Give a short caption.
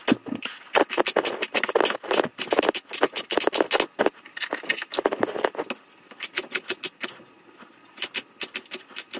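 Vegetables being cut on a plastic cutting board with a knife and kitchen scissors: runs of quick, crisp cutting strokes with short pauses between. Later on, the strokes land with a duller knock on the board.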